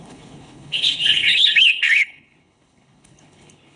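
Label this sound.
bulbul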